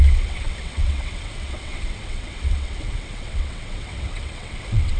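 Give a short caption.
Canoe being paddled through floodwater.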